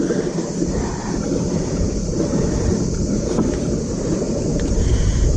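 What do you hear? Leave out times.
Wind buffeting an action camera's microphone on a kayak at sea: a steady hiss.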